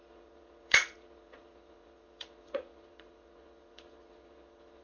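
Sharp plastic snap about a second in, then a few lighter clicks and taps, as the plastic line connectors and caps of a peritoneal dialysis line are opened and connected to a solution bag. A steady low hum runs underneath.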